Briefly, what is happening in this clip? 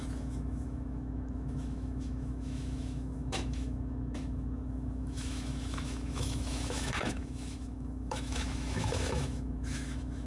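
Electric mixer running steadily.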